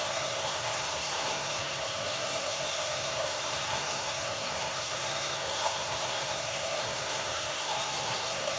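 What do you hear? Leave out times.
Air-driven mist coolant sprayer hissing steadily over the steady whine of a CNC machine spindle running.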